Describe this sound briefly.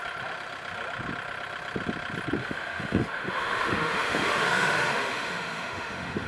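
Kubota tractor's diesel engine running under heavy load, its revs and loudness rising and falling unevenly as the tractor is stuck in deep mud with a loaded sled of rice sacks.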